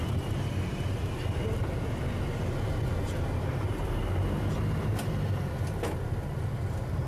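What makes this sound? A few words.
aircraft engine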